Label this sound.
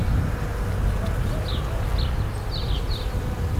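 bee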